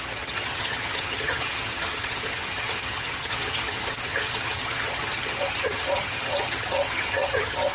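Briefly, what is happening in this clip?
Chorus of frogs calling after rain.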